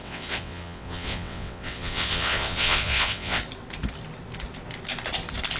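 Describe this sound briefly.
Foil trading-card pack from a 2021 Mosaic NFL blaster box crinkling in the hands and being torn open, in irregular bursts of crackle.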